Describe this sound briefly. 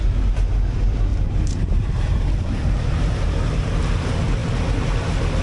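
Wind rushing over the microphone on the open bow of a moving lake cruise boat, over the steady low drone of the boat's engine and water rushing along the hull.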